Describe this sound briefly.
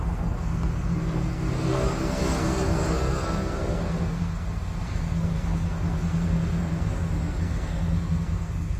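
The 1951 Chevrolet 3100 pickup's engine idling steadily.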